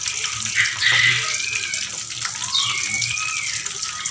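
Hot oil sizzling and bubbling in a wok as chopped chilies, shallots, garlic and tomato fry: a steady hiss, a little louder about a second in.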